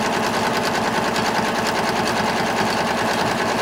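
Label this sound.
sewing machine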